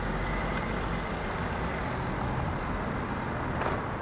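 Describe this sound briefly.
Bentley Bentayga SUV's engine running as it drives slowly away, over steady street traffic noise.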